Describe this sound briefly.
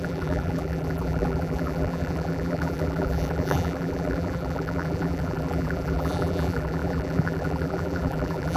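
Engine idling steadily with an even, low hum.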